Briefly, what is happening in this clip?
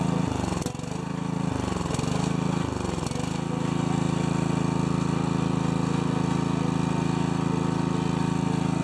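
Ariens lawn tractor's Kohler 20 hp engine running steadily.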